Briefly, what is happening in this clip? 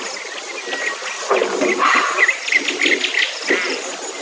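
Birds chirping and insects trilling.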